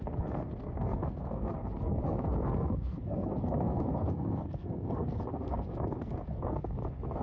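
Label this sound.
wind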